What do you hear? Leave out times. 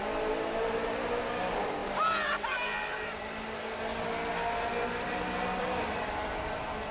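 BMW E92 M3's S65 V8 with a straight-pipe exhaust, accelerating in a tunnel.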